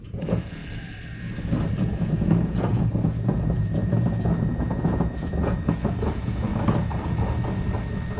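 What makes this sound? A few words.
caulking gun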